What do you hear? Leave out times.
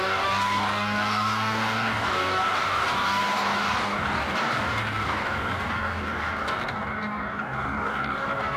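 Formula Mazda race car's two-rotor Mazda rotary engine heard from the cockpit under hard acceleration, revs climbing and dropping back with each gear change over rushing wind noise.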